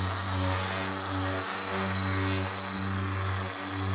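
Makita dual-mode polisher with a wool pad running in random-orbit (vibration) mode, not spin, working cutting compound over a plastic polycarbonate headlight lens. It gives a steady droning hum that wavers a little in level as it works.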